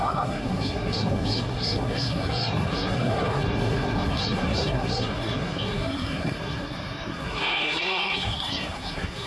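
Galapagos sea lion pup giving one loud, clear, pitched call, just under a second long, near the end: a pup calling for its mother. Fainter short calls come in the first half over a steady low background hiss.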